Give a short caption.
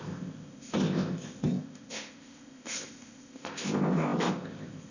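Wooden bi-fold pocket doors being drawn out of their cabinet pockets on Knapp & Vogt rack-and-pinion flipper-door slides and folded shut: several short sliding rumbles from the slides, with wooden knocks and clicks as the doors swing and meet.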